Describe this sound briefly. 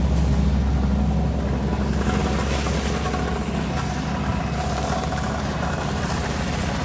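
Diesel engine of a tandem steel-drum asphalt roller running as it drives past on fresh asphalt.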